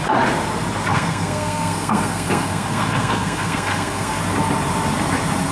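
Komatsu PC200-7 hydraulic excavator digging rocky soil, its diesel engine running steadily. The steel bucket clanks sharply against stones: one loud knock just after the start, lighter knocks about a second and two seconds in, then smaller ticks, with a thin squeal in the middle and again near the end.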